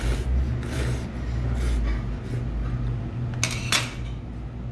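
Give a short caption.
A man slurping hot kalguksu (knife-cut noodle soup) noodles: several short, noisy slurps.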